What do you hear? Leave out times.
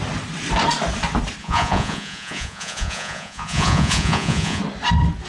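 Metal stepladder being handled and set up, giving irregular knocks and clatter.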